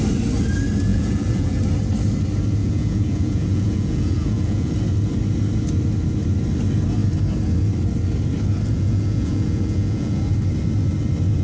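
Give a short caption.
Airliner cabin noise during the takeoff roll.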